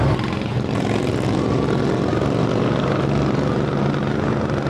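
Several racing lawn mower engines running hard at high revs as the mowers race past together, a steady buzzing drone.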